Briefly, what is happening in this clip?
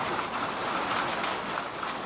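Heavy rain falling steadily in a cloudburst, a dense even hiss of downpour on road and water.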